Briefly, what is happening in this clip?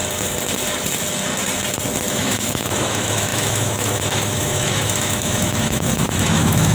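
Stick-welding arc crackling and hissing steadily, with scattered sharp pops, as an electrode burns onto steel.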